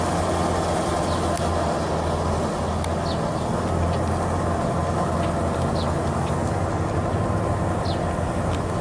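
Kubota L4508 tractor's 45-horsepower diesel engine running steadily under load as it tills a flooded paddy on cage wheels, a constant low drone with no change in pace.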